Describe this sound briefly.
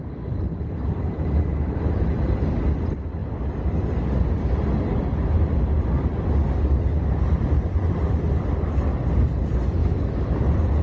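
Kinki Sharyo electric light rail vehicles running along street track, a steady low rumble of the cars and their wheels on the rails.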